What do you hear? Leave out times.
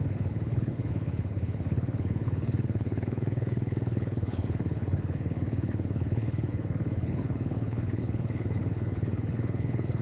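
Motorcycle engine running steadily while being ridden, heard from the rider's seat.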